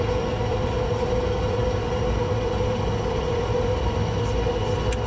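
Steady cockpit drone of an ATR72-600's Pratt & Whitney PW127M turboprop engines and propellers running on the ground: a constant hum with a low rumble beneath it. Two faint clicks about four and a half seconds in.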